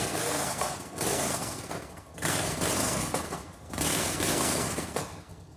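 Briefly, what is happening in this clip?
Yamaha XV1900 Stratoliner's air-cooled V-twin engine idling with a steady, even beat.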